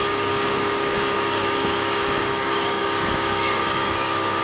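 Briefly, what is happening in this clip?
Mercury outboard motor running steadily at towing speed, with a constant rush of wind and water.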